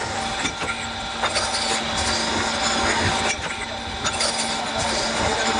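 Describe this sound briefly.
Roller seaming machine spinning an oil filter can, running with a steady hum, with scattered metal clinks and knocks.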